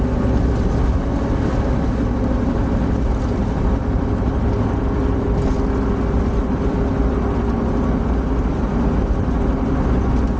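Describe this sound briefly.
Opel Blazer cruising at about 100–117 km/h, heard from inside the cabin: a loud, steady drone of engine, tyres and wind with an unchanging low hum.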